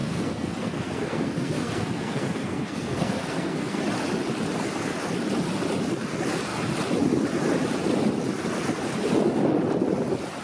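Wind buffeting the microphone, with stronger gusts about seven and nine seconds in, over small waves lapping on a gravel lake shore.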